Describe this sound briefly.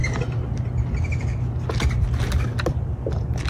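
A squirrel scrabbling and foraging on a feeder tray among peanuts in the shell and seed: a run of small taps, clicks and rustles, thickest in the first two-thirds and sparser after.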